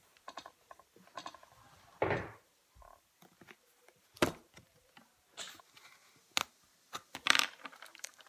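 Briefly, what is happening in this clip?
Plastic packaging crinkling and tearing as a boxed DNA test kit is unwrapped by hand, with scattered light knocks and clicks of the box and packaging against a table.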